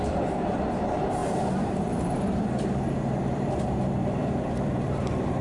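Interior of an EDI Comeng electric train running along an elevated concrete viaduct: a steady rumble of wheels and car body, with a low hum that strengthens about halfway through and a few faint clicks.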